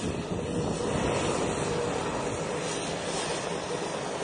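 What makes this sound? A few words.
jet engine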